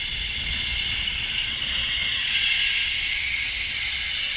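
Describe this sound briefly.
Zip line trolley's pulleys running along the steel cable: a steady high hiss that builds as the rider picks up speed.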